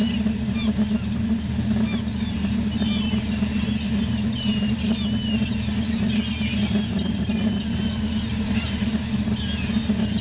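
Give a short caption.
A low, steady engine drone, the loudest sound, with a crowd of seagulls calling constantly above it in many short rising and falling cries.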